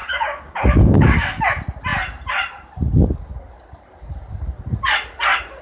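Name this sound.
dog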